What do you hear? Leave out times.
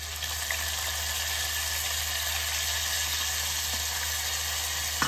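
Chopped tomatoes sizzling as they go into hot ghee in a pressure cooker.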